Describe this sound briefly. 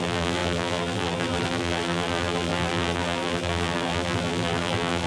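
Small waterfall splashing over rock ledges into a pool, a steady rushing of water that never changes.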